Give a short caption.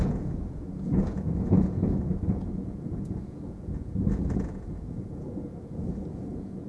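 A thunderclap.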